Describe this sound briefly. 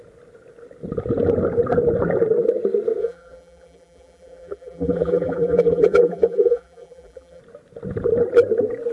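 Exhaled air bubbling out of scuba regulators, heard underwater.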